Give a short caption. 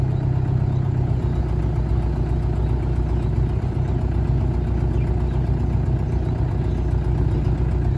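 Crane truck's engine running steadily at a low idle while it powers the truck-mounted crane lifting concrete piles.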